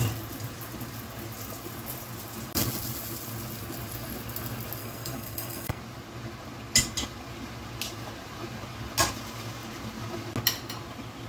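Metal kitchen tongs clicking and tapping against ceramic plates as food is set on them, a handful of short sharp clicks spaced a second or two apart, over a steady low hum.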